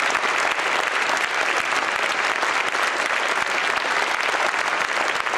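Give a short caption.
Audience applauding: a steady, dense clapping that holds at the same level throughout.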